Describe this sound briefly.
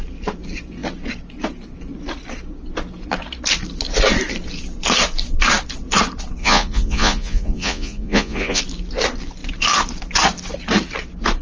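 Close-miked chewing of crispy fried chicken nuggets.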